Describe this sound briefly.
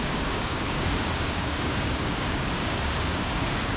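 The Varone waterfall plunging through its narrow gorge: a loud, steady rush of falling water.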